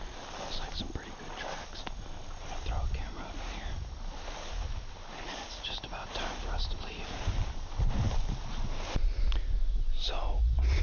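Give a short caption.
Two people whispering, soft speech that the recogniser did not catch.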